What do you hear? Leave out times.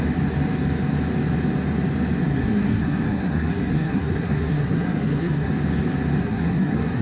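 Cabin noise of a Boeing 787-9 taxiing: a steady low rumble from the engines at taxi power and the wheels rolling on the taxiway, with a faint steady whine above it.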